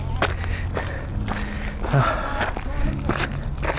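Footsteps of a hiker climbing a sandy, gritty hill trail: a few uneven steps on dirt and rock.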